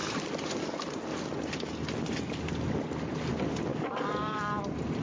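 Fishing trawler's engine running steadily on deck, with wind on the microphone. A short high-pitched call comes about four seconds in.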